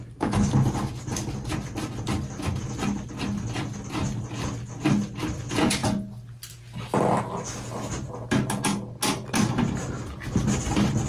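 Screwdriver backing screws out of a desktop motherboard in a steel PC case: irregular clicks, small knocks and scrapes of the tool and parts against the metal chassis, over a faint steady hum.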